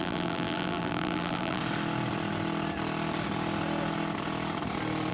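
Four-cylinder demolition-derby car engines running together, a loud, steady engine din that holds nearly the same pitch throughout.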